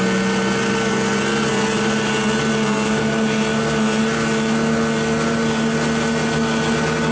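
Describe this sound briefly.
Snowmobile engine pulling away.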